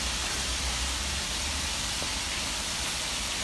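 Cabrilla fish frying in a pan of hot oil on a gas burner: a steady sizzle.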